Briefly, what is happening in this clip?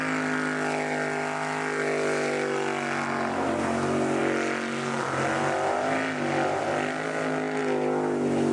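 V8 jet sprint boat engine running hard, its revs rising and falling again and again as the boat is throttled through the turns of the course.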